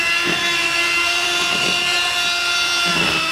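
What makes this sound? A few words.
rotary tool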